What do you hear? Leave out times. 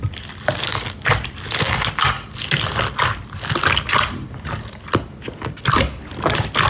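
Slime mixed with foam beads squeezed and kneaded by hand.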